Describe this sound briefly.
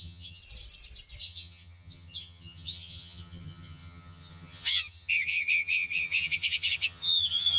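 Oriental magpie-robin singing loudly in repeated phrases: rapid buzzy trills alternate with slurred whistled notes that rise and fall, with short pauses between phrases, over a low rumble.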